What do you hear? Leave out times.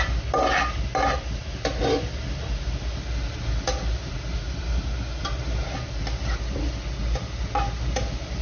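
Steel spatula scraping and knocking against an aluminium pot as fried onions are scooped out of hot ghee and oil, over a faint sizzle.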